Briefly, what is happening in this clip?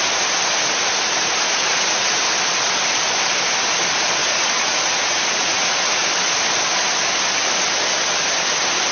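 Small waterfall pouring into a creek pool: a steady, even rush of water.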